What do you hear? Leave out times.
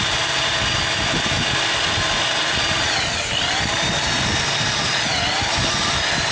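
Power drill spinning a wire wheel brush against the old drill's metal housing, stripping paint.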